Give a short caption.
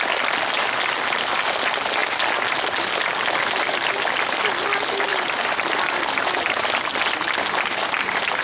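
Audience applauding steadily, with a few voices heard briefly over the clapping.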